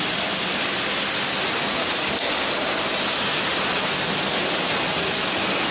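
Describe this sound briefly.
Steady noise of a running can packaging line's conveyors and machinery: an even hiss with a faint steady hum underneath.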